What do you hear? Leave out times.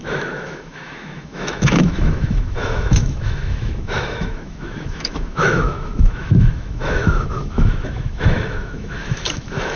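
Irregular knocks, clicks and handling noise aboard a small fishing boat.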